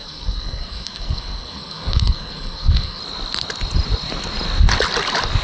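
Crickets trilling steadily on one high note. Over it come a few soft knocks and clicks from hands unhooking a small brook trout, the loudest near the end.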